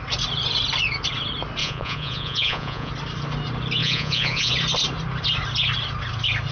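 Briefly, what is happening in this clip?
A flock of budgerigars chattering, with many overlapping squawks and chirps that keep going without pause.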